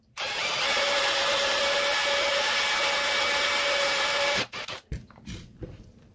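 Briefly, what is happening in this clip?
Milwaukee cordless drill with a small bit drilling holes through the thin metal spade terminals of a door chime module's circuit board.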